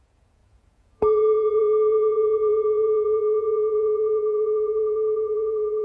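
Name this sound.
bell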